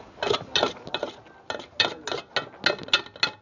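Fried noodles (mie goreng) being slurped into the mouth in a quick, irregular run of short sharp sucks, about a dozen in four seconds.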